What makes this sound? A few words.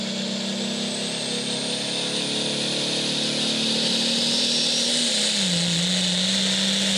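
tractor engine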